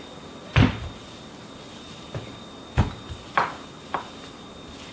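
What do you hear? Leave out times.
Rolling pin knocking and pressing on a cutting board as slices of raw beef tenderloin are flattened thin: several scattered sharp knocks.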